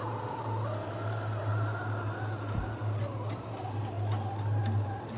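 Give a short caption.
Electric motor and geartrain of an Axial Unimog RC scale truck whining as it drives, the whine rising and falling with the throttle over a steady low hum.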